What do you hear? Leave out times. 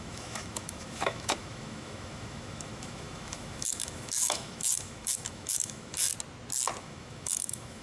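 Socket ratchet tightening a bolt into a motorcycle battery terminal: a few single clicks.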